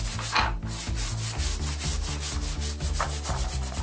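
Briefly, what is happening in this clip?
Stainless steel scouring pad scrubbed rapidly back and forth over a wet claw hammer's steel head, scouring off rust and grime, in runs of strokes broken by short pauses.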